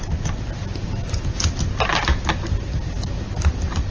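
Computer keyboard being typed on: irregular clicking keystrokes as a line of code is entered.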